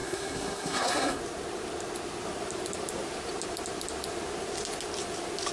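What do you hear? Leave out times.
Hands handling a mains plug and multimeter test probe.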